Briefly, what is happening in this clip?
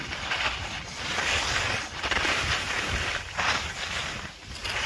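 Skis or board edges hissing and scraping over groomed, packed snow while sliding downhill, swelling and fading several times. Low wind rumble on the microphone.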